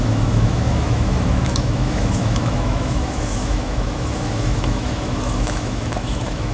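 Close-up eating sounds: fingers squishing through soft potato and cauliflower curry, with a few sharp mouth clicks from chewing. A steady low hum runs underneath.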